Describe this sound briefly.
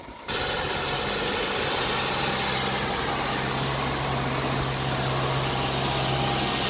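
95 HP tractor engine running while it drives a FRANDENT Eternum N 303.14 power harrow through soil.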